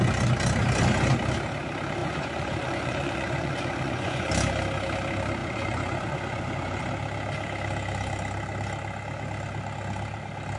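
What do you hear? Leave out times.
Mahindra Sarpanch tractor's diesel engine running steadily under load as it drives a Shaktiman rotavator through dry soil.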